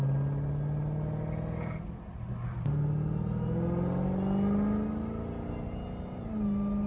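Dodge SRT's V8 engine, heard from inside the cabin, accelerating hard through the gears. The revs climb, drop at an upshift with a click about two and a half seconds in, climb again, and drop at another upshift near the end.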